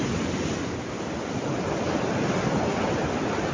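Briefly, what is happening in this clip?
Mediterranean sea waves breaking and washing over a flat rock shelf.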